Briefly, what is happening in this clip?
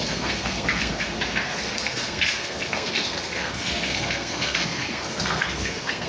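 Steady rain falling.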